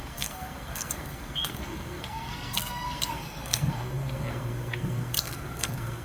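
Close-up mouth sounds of someone eating: chewing and biting, with scattered wet clicks and smacks. A low hum is the loudest sound from about four seconds in, and a single drawn-out high call is heard in the background about two and a half seconds in.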